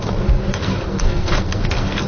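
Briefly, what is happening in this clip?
Plastic wrap on a tray of raw chicken breasts crinkling and rustling as it is pulled back, with soft handling clicks as the breasts are lifted into a steel bowl, over a steady low hum.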